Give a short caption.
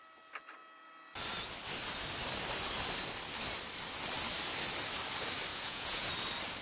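Makita handheld circular saw cutting lengthwise along a wooden slab: a loud, steady hiss of the blade through the wood.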